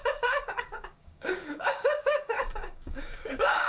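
Two men laughing hard in rapid repeated bursts. The laughter breaks off briefly about a second in, then picks up again and rises into a longer, higher laugh near the end.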